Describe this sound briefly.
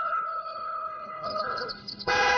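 A rooster crowing in one long, held call, the cue that morning has come.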